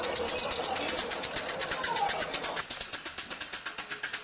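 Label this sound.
robot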